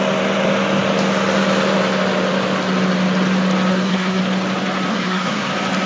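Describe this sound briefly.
1951 Ford Big Job fire truck's V8 engine running steadily.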